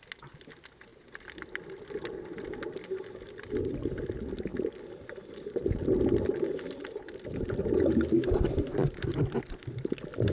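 Muffled underwater bubbling and rushing water, heard through a waterproof camera housing. It grows louder from about three and a half seconds in, with a couple of sharp knocks near the end.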